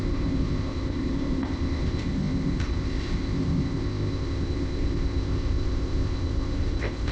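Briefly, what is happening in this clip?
Inside the cab of a BLS RABe 515 MUTZ electric multiple unit: a steady low running rumble.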